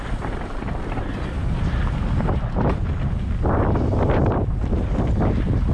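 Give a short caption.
Wind buffeting the microphone of a helmet- or body-mounted camera on a mountain bike riding fast down a dirt trail, a steady heavy rumble. Knobby tyres on dirt and the bike's rattle come through as repeated short louder rushes over the bumps.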